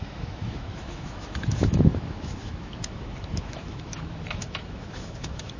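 Handling noise from a hand-held phone camera: a steady low rumble with scattered light clicks, and one dull thump about two seconds in.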